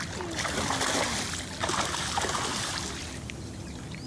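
Water splashing and sloshing as a hooked eel thrashes at the surface. It is busiest in the first half and settles toward the end.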